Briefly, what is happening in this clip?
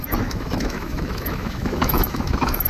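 Mountain bike riding fast down a dirt singletrack: knobby tyres rolling over dirt and roots, with the bike rattling and knocking irregularly over the bumps.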